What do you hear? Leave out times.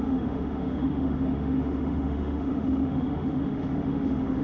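Electric commuter train heard from inside the passenger car while running at speed: a steady rolling rumble with a constant running hum.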